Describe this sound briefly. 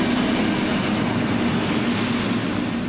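Diesel-hauled museum train's passenger coaches rolling past close by, wheels clattering over the rails under a steady low drone.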